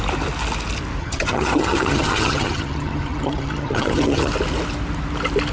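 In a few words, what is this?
fish splashing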